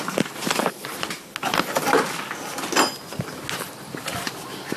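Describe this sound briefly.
Pencil drawing on a paper airplane with a few light taps.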